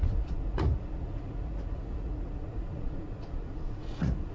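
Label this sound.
desk clicks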